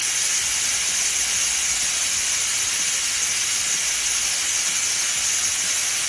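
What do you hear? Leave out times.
Steam hissing steadily out of a Chefking electric pressure cooker's release valve while its button is held down: the high pressure left after cooking is being vented so the lid can be opened.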